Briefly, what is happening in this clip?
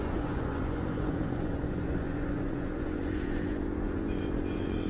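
Bajaj Pulsar 125's single-cylinder engine running at steady highway cruising speed, heard from the rider's seat with heavy wind rush on the action camera's microphone.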